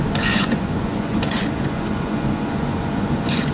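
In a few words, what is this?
ratchet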